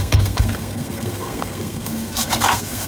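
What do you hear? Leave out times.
Hands patting and pressing a filled pide dough flat on a ridged wooden board: many faint, soft taps and thumps over a low hum.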